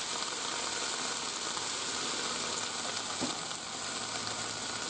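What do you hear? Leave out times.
Sliced onions, mushrooms and green peppers sizzling steadily on the hot steel top of a Blackstone flat-top griddle, with the hiss of sprayed water turning to steam.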